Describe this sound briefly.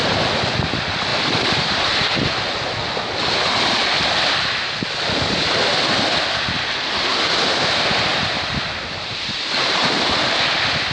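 Choppy sea with small waves splashing, mixed with wind gusting on the microphone.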